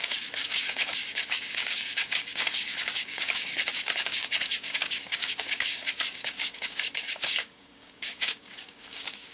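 A stack of paper banknotes counted by hand, the bills flicked over one after another with the thumb in a fast, dense run of papery flicks and rustling. About seven seconds in it thins to a few scattered flicks.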